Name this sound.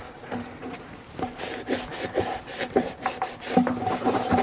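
hand tools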